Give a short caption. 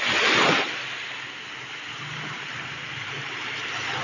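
Small waves breaking and washing up over sand at the water's edge.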